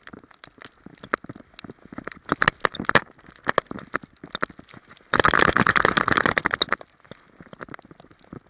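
Close crackling and crunching of snow, with rubbing on the camera, as a dog noses and bounds through snow with the camera on its harness. A dense, louder run of rapid crunching lasts about a second and a half just past the middle.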